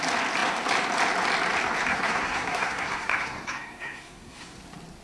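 Audience applauding for about four seconds, then dying away.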